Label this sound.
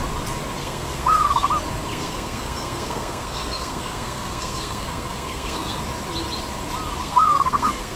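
dove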